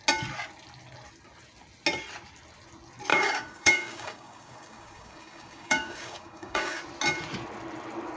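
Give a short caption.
A spatula knocks and scrapes against a frying pan as eggs are turned in a sizzling masala, giving frequent sharp clicks over a low sizzle.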